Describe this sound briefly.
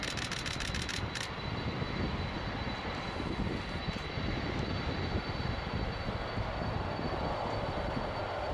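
Boeing 747 four-engine turbofans at takeoff thrust.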